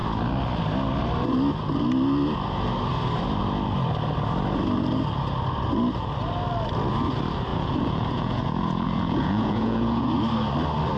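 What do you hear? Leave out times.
Dirt bike engine, heard on board, revving up and down constantly as it is ridden hard along a rough woodland race trail.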